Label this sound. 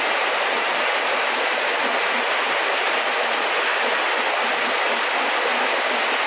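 stream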